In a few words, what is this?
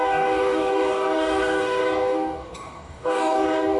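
train horn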